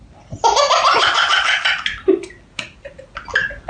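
A baby laughing: a quick run of giggles starting about half a second in, then short breathy laughs, with another burst of laughter near the end.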